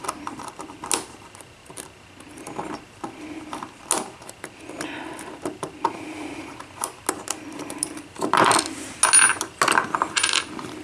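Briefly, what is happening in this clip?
Small metal clicks and taps from a lock cylinder being handled and worked with a pick as it is taken apart.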